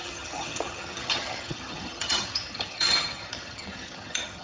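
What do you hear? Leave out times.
A steel spoon stirring dried red chillies in hot oil in a small steel kadai, with scattered faint clinks of the spoon against the pan.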